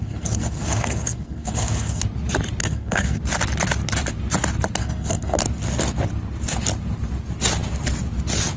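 A small plastic trowel scraping and digging in dry, stony soil: irregular scrapes with crumbling soil and grit, over a steady low rumble.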